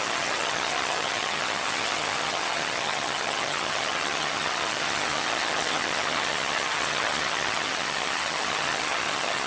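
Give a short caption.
Steady rush of breaking sea waves.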